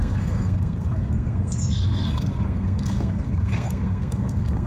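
Pool water lapping and trickling softly as a greyhound paddles slowly through it, over a low steady rumble.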